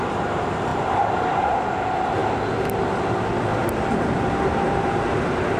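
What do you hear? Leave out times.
Keihan electric train heard from inside the front cab.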